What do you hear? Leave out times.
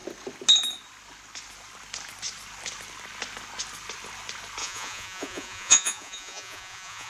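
Steady hiss of rain from a thunderstorm, with scattered clinks and knocks of crockery and glass.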